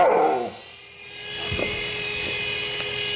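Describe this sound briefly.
Siberian husky barking in several loud bouts, the later ones short single barks. Between the barks runs the steady high whine of a small remote-control toy helicopter's electric motors and rotors.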